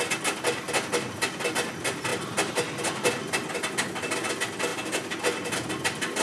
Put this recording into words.
Ambiente junto a la verja de una granja. Además de los sonidos ocasionales de los animales, destacan los ritmos producidos por un motor.